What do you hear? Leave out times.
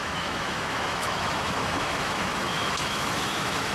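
Road traffic noise from passing vehicles, swelling gradually as a vehicle draws nearer.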